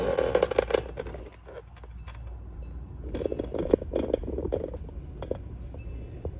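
Glass pot lid rattling against the metal rim of a steaming soup pot, in rapid clattering ticks. It comes in two bursts, the first at the start and the second about three seconds in.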